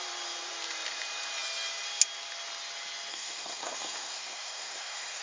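Metal parts of a Weber Q gas grill's valve assembly being handled and fitted back into place: one sharp click a little over one and a half seconds in, and light scraping around three and a half seconds in, over a faint steady hiss.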